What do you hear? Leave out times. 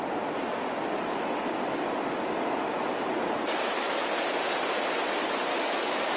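Steady rushing water.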